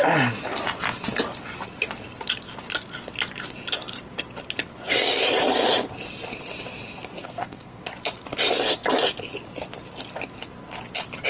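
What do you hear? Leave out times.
Close-miked eating of jjajangmyeon noodles with chopsticks.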